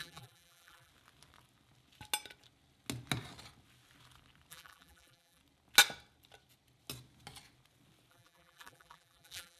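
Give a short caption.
Cooked shrimp being peeled by hand: shells cracking and tearing in scattered crackles and sharp clicks, with a faint low rumble under the first part.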